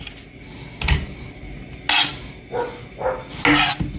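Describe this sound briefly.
Knife cutting Roma tomatoes on a cutting board.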